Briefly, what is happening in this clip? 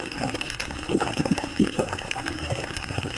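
Water gurgling and sloshing, with scattered sharp clicks and short low knocks.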